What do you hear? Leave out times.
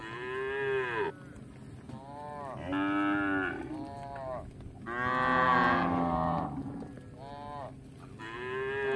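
Cattle mooing, one call after another, about sixteen calls each rising and falling in pitch, some short and some drawn out.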